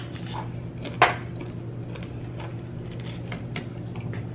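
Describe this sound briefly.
Metal fork and food clinking against an aluminium sheet pan.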